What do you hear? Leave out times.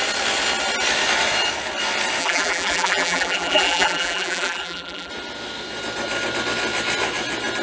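Table saw running, its blade raised 3/8 inch to cut a rabbet in a 3/4-inch pine board that is pushed along the fence with a push block.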